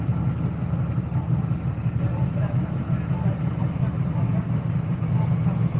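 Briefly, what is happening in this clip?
Steady low hum of a vehicle engine idling.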